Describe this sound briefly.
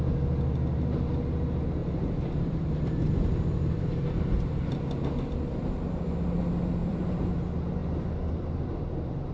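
KiHa 40 diesel railcar running, heard from on board.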